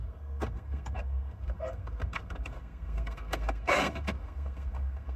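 Plastic clicks and knocks as a car's factory head unit and dash fascia are pressed back into the dashboard and clipped home, with a louder scraping rustle about four seconds in. A steady low rumble runs underneath.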